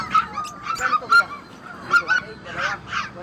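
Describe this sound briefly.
Lovebirds in a cage chattering.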